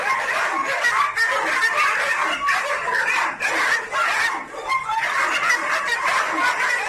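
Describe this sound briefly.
Many kennelled dogs barking and yapping at once, a dense overlapping chorus that keeps up without a break.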